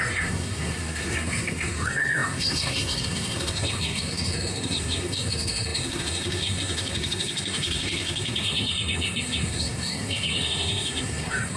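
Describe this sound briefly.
Forest birds chirping and trilling, with rapid series of calls, over a steady high-pitched insect drone.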